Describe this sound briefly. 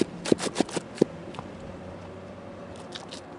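Chunky high-heeled platform booties stepping and hopping on concrete pavement: clusters of quick sharp heel clicks and scuffs with short pauses between them.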